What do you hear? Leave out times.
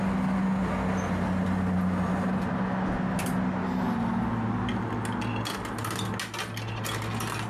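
Coins being fed into a claw machine's coin slot.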